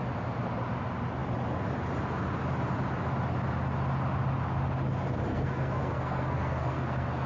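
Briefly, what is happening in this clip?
Steady low engine drone over a constant hiss of outdoor background noise.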